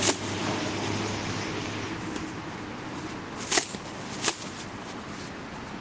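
A tennis racket strikes a ball in a sharp pop about a third of a second in, followed by two more sharp pops a little past the middle, the first of these the loudest, over steady wind noise on the microphone.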